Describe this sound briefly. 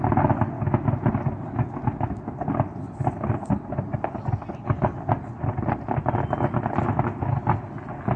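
Fireworks going off in a dense, continuous run of pops and bangs over a low rumble.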